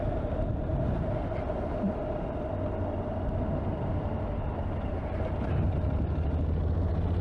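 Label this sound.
motorcycle engine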